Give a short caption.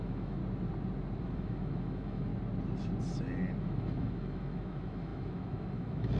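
Car cabin road noise while driving at speed: a steady low rumble of engine and tyres.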